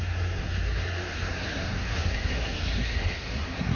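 Road traffic from motorbikes and cars on a highway: a steady rumble that swells in the middle, as a vehicle passes, over a heavy low rumble.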